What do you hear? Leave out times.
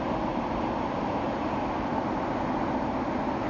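Keihan 800 series train running through a subway tunnel, heard from the cab: a steady loud rumble of wheels on rail and running gear.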